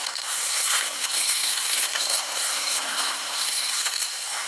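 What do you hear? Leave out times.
Small metal clicks and light rattling as nuts are run down by hand onto the studs inside a GM SI-series alternator housing.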